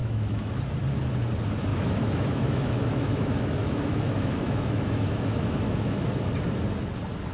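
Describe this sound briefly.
Off-road vehicle driving slowly along a dirt trail: a steady engine and drivetrain rumble with tyre noise.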